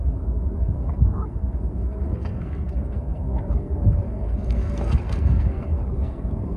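Low, steady wind rumble on the microphone over a calm seashore, with faint water sounds and a soft bump or two.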